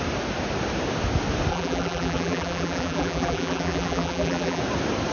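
Steady rush of white water pouring through a river weir and churning in the standing wave below it.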